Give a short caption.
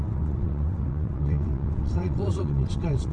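A car's engine running steadily under way, heard from inside the cabin, with tyre and road noise from the wet track.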